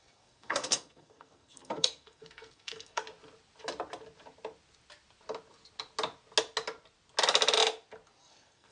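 Metal handsaw being shifted up in a wooden vise held by quick-release clamps, with a run of clicks, knocks and short scrapes. The longest scrapes come at the start and about seven seconds in.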